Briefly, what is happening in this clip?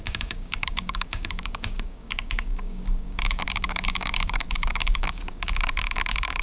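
Typing on a KUIH60 aluminium-case 60% mechanical keyboard with KTT Matcha tactile switches, a PC plate and SA-profile keycaps.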